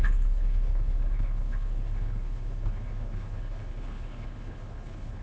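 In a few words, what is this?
rumble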